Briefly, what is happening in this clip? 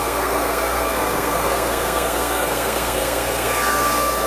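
Handheld electric hair dryer running steadily while drying hair, a continuous rush of air with a steady high whine from its motor.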